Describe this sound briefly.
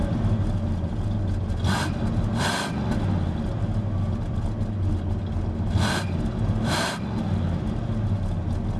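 1973 Cadillac Fleetwood Brougham's 472 cubic-inch V8 heard at the tailpipe, idling evenly with a quiet, controlled exhaust note.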